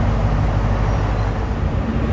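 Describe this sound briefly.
Class 43 HST diesel power car engines running.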